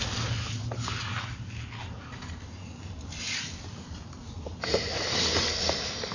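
Plastic sheeting rustling as a man shifts his arms while lying wrapped in it, thickest near the end, over a low steady hum with a few small clicks.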